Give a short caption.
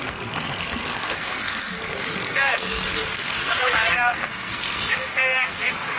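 Steady road and traffic noise.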